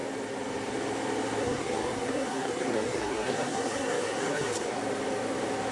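Steady whir and hum of an electric fan and heater running off an inverter as a heavy load, about 55 amps drawn from a LiFePO4 battery pack during a capacity test. Several steady hum tones sit under the whir.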